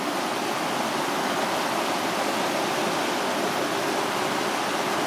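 Steady rushing of the River Dochart's rapids, water tumbling over rock at the Falls of Dochart.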